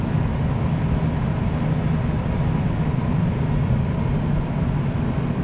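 2006 Ford E350 van's engine idling steadily with the hood open, running like a champ just after starting, with a faint regular high-pitched ticking over the idle. The van has been stalling and failing to start, a fault the mechanic traces to a bad contact in the PCM power relay.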